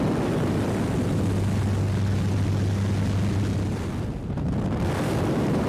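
Wind rushing through the open door of a skydiving plane in flight, over the steady low drone of its engine; the rush dips briefly about four and a half seconds in.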